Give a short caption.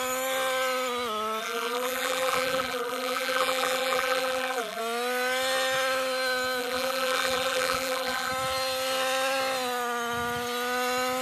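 Husqvarna 128R two-stroke petrol brushcutter running steadily.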